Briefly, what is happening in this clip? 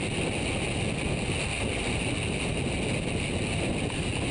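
Steady wind rush and buffeting on the microphone of a camera riding along on a moving road bicycle.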